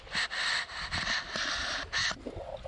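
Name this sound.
water splash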